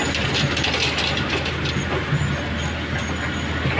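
Komatsu hydraulic excavator's diesel engine running steadily, with scattered clanks and rattles as the machine works its bucket over a dump truck and swings it away.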